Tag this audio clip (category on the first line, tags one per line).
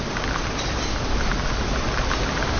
Soundscapes > Nature
drizzle
drizzling
drizzly
nature
Phone-recording
rain